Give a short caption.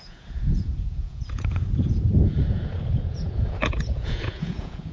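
Footsteps of a person walking over dry grass and dirt, a run of short irregular crunches. Stretches of low rumbling noise sit on the microphone.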